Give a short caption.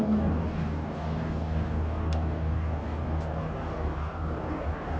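A shuttle bus engine idling with a steady low hum.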